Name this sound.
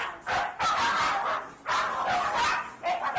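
dog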